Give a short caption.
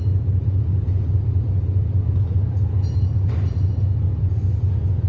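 A diesel-hauled passenger train standing at the platform with its engine idling: a steady low hum.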